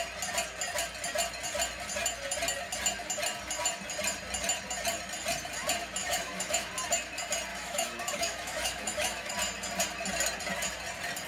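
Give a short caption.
A stadium crowd ringing many cowbells at once, a dense and continuous clanging that does not let up.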